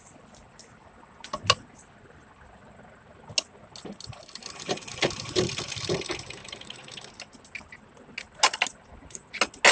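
Cloth rustling as fabric is turned and handled, with irregular sharp clicks and a light metallic rattle as it is worked at a sewing machine, the clicks bunching together near the end.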